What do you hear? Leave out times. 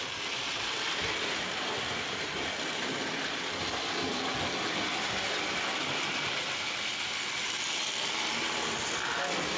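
O-gauge toy electric train running around a tinplate track layout, a steady rattling hum of the motor and wheels on the rails.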